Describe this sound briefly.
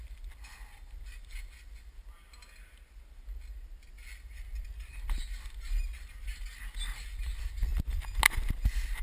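Wind rushing over a body-worn GoPro's microphone as a gymnast swings round a high bar, with repeated clicks and knocks from the grips and bar.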